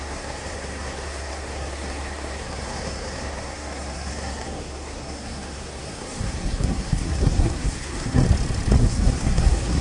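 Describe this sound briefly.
Mercedes ML 350 CDI's V6 diesel engine idling steadily.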